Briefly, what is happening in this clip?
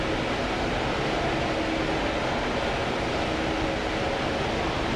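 Industrial blanching machine running: a steady, even noise with a faint steady hum underneath.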